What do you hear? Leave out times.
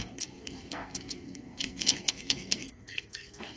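Metal fork beating eggs and cornflour in a glass bowl.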